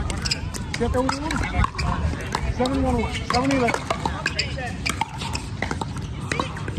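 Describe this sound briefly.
Pickleball rally: an irregular string of sharp pops from paddles striking the hollow plastic ball.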